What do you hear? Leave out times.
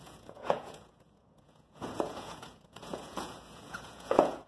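Clear plastic stretch wrap being pulled off a handheld roll and wound tight around a birdhouse, crackling and crinkling in short, irregular spells with brief pauses between them.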